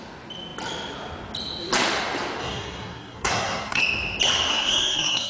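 Badminton rally: sharp racket hits on the shuttlecock, several in a row, with court shoes squeaking on the wooden gym floor, mostly in the second half.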